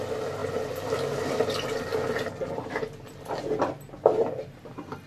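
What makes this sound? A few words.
pouring liquid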